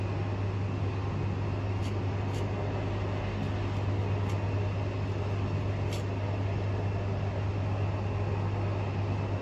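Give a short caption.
A steady low hum with an even hiss over it, unchanging throughout, with a few faint clicks.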